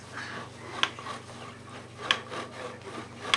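Baby bouncer creaking and rubbing on its straps and spring as the baby bounces, with a sharp creak or knock at several of the bounces, roughly one a second, two close together near the end.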